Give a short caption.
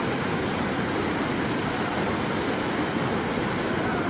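Whitewater river rapids rushing steadily, a dense, even churning of water with no breaks.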